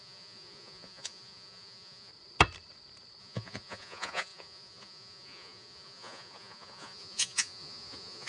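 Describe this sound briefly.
Crickets chirring steadily at a high pitch, with scattered sharp clicks and knocks from a utensil on a grill pan, a soju bottle being opened and a glass being handled.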